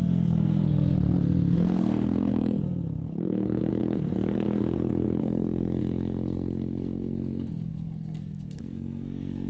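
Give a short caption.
TVS Ntorq 125 scooter's single-cylinder engine, breathing through a modified aftermarket silencer, pulling away under throttle.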